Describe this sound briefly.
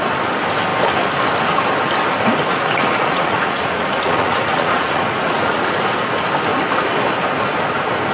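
A fast-flowing river rushing steadily over its bed, a continuous even flow of water.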